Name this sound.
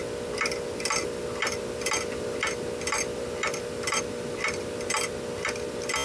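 clock escapement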